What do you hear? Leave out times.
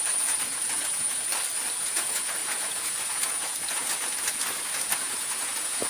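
Steady outdoor ambience.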